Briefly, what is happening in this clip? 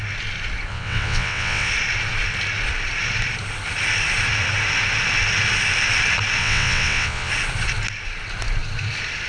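Mountain bike descending a rough dirt trail at speed, heard from a helmet-mounted camera: steady wind rumble on the microphone and tyre noise.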